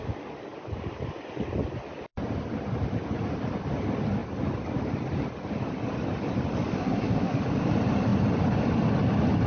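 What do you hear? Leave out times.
Sediment-laden river water, flushed from a dam, rushing and churning in standing waves, with wind buffeting the microphone.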